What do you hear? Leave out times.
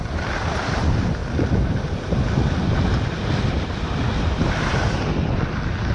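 Heavy wind rumbling on the microphone as a skier descends a groomed trail.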